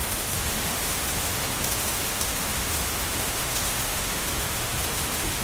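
Rain falling steadily: a soft, even hiss with a fine patter of many small drops.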